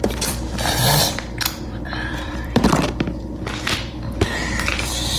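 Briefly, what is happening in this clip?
Plastic toy animals and dinosaurs being handled in a cardboard box: scattered clacks and knocks as they are picked up and set down.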